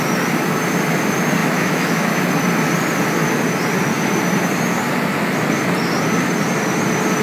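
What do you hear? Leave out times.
Steady loud noise of coal-handling conveyor machinery running in a power plant's bunker bay.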